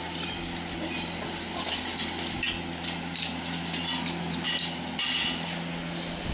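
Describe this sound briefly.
Steel dog food bowls clinking and knocking on a tiled floor, several separate sharp knocks, over a steady mechanical hum.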